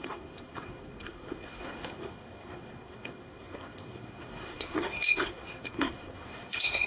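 Close-miked chewing of garlic-stuffed olives: soft, wet mouth clicks and faint crunches, a little louder about five seconds in. Near the end a metal fork clinks against the glass olive jar, with a short ring.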